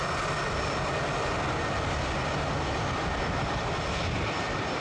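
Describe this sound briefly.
Jet airliner turbofan engines running with a steady rushing noise.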